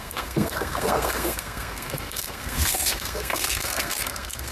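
A hooked bream splashing at the water's surface while a landing net is slid into the water beneath it. The splashes and drips come irregularly and are loudest about three seconds in.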